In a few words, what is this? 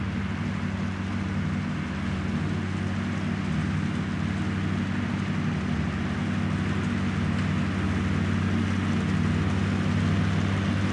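tractor engine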